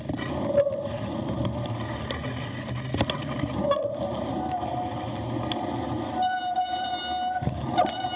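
Mountain bike rolling slowly down a wet, muddy track: a dense rumble and rattle of the bike, with knocks from the rough ground. A squeal that wavers in the first half settles about two-thirds of the way in into a steady high squeal with overtones, typical of wet disc brakes dragging.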